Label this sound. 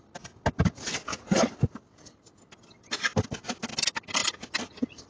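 circular saw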